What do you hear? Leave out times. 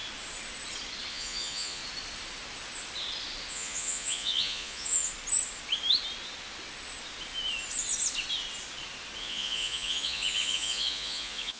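Birds chirping and calling, many short quick notes, over a steady outdoor background noise.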